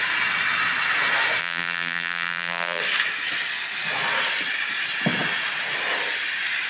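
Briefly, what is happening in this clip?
Pressure washer jet spraying water onto a wet pile rug: a steady hiss that swells and fades as the lance sweeps back and forth.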